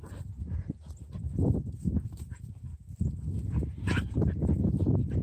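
A dog gives one short, high yip right at the start, over low rumbling and scuffling noise; a brief sharp sound follows about three and a half seconds in.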